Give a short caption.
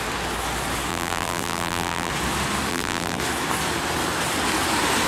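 Steady traffic noise from cars on a rain-wet road, with tyres hissing on the wet surface.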